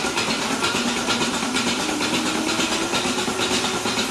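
Goat parlour milking machinery running: a steady, engine-like hum of the vacuum system with a regular ticking a few times a second.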